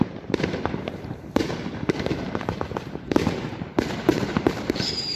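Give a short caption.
New Year fireworks going off all around in a dense, irregular run of sharp bangs and pops.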